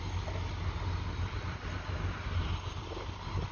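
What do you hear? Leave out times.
A steady low rumble with a faint hiss above it.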